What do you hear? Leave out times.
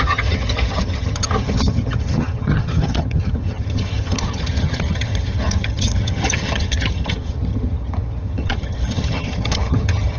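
Hand tools and small metal parts clicking and clinking in irregular taps while the alternator's live wiring is disconnected, over a steady low hum.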